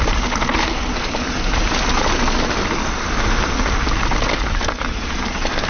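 Mountain bike rolling fast down a rough dirt trail: continuous tyre noise with many rattling clicks from the bike, and wind rumbling on the chin-mounted camera's microphone.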